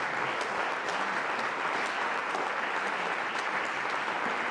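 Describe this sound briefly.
Audience applauding steadily, a long round of applause closing a speech.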